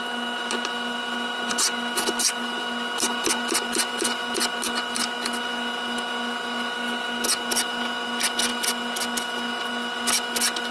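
Kitchen knife chopping a peeled potato into cubes on a wooden cutting board: irregular sharp taps of the blade on the board, coming in quick runs with short pauses, over a faint steady hum.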